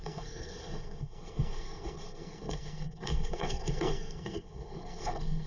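A cardboard box being handled and opened by gloved hands: paper and cardboard rustling, with a few sharp knocks and scrapes between about three and three and a half seconds in.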